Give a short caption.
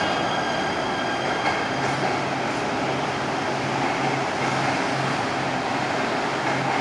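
A Nippon Sharyo light rail train running through an underground station tunnel: a loud, steady rumble with a low motor hum.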